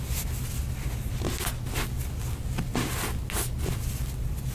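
A few short sharp clicks and soft rustling of hands on skin and table as a chiropractor works the patient's toes, over a steady low hum; the big toe stays locked.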